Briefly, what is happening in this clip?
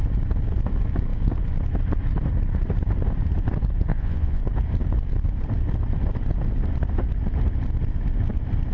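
Harley-Davidson Heritage Softail Classic V-twin running steadily at cruising speed, its engine pulse heard with wind buffeting the handlebar-mounted camera's microphone.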